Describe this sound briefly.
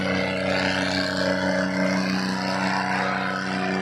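Diesel tractor engines, a John Deere and an Eicher, running steadily at high load as they strain against each other, the John Deere putting out black exhaust smoke.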